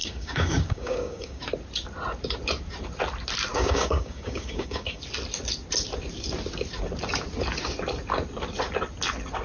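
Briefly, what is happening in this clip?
Close-miked eating sounds of a person chewing rice and curry eaten by hand: irregular wet smacks, lip clicks and chewing.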